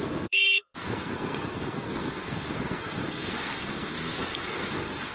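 Wind buffeting the microphone over sloshing sea water. About half a second in, the background cuts out for a short, loud beep of about a third of a second.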